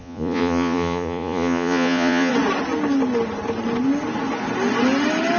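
Countertop blender motor starts with a short burst, then runs steadily as it purees chunks of roasted bell pepper. Its whine rises and falls in pitch and climbs near the end.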